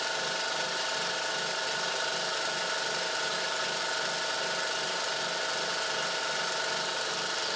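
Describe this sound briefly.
Small airbrush compressor running loudly with a steady whine, feeding air to a model Stuart No. 4 replica steam engine, with a fast rhythmic beat underneath.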